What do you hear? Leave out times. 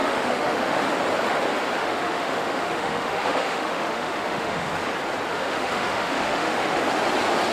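Sea waves breaking and washing up the beach.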